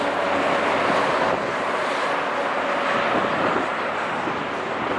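Steady, loud rushing noise of city traffic with a faint low hum running under it.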